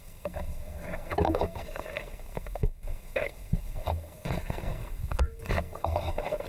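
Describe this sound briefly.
Underwater handling noise on a speargun-mounted camera: irregular scrapes, rustles and knocks as the diver swims and shifts his grip on the gun.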